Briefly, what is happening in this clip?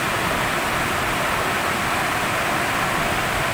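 Water pouring over a wide, low step of rock cascades into a pool: a steady, unbroken rush.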